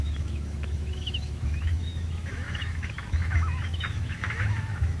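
Several newborn kittens mewing over and across one another in thin, high-pitched cries, the cries of young kittens calling for their absent mother.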